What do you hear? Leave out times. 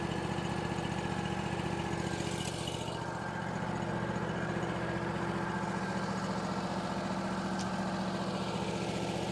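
Wood-Mizer LT40 Wide portable bandsaw mill running. Its engine runs steadily.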